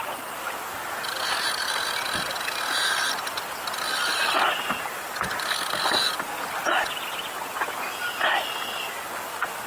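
Fishing reel clicking and whirring as a hooked fish is fought and reeled in, in uneven stretches with scattered clicks.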